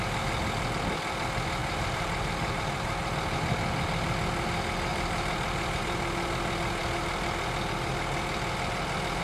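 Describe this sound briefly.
Heavy diesel engines of a dump truck and a Shantui DH17 bulldozer running steadily while the truck's bed tips up to unload sand.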